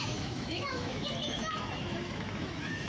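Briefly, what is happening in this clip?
Young children's high-pitched voices.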